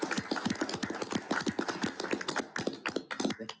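Applause from a small group: quick, irregular hand claps that die away about three and a half seconds in.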